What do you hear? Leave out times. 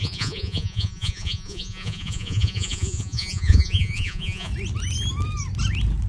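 A mixed flock of aviary finches, zebra finches among them, chirping and calling together in rapid runs of high, nasal notes.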